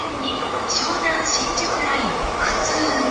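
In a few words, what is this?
train station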